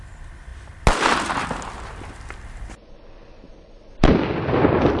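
Two sharp bangs of Lesli Shocks firecrackers (German Böller) going off about three seconds apart, each followed by an echo rolling away for a second or two.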